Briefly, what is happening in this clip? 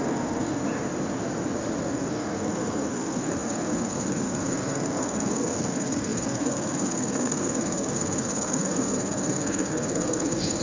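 An intense chorus of singing insects.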